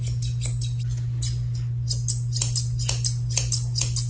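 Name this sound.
scissors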